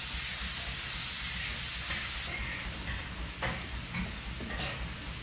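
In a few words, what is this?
cleaver chopping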